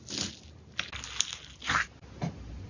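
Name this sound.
slime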